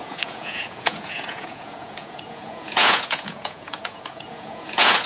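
Large plastic bag crinkling as a cat moves in and against it: two loud, short rustles about two seconds apart, with small crackles between them.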